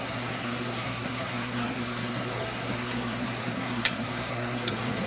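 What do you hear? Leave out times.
A steady machine hum with a few light clicks and taps scattered through it.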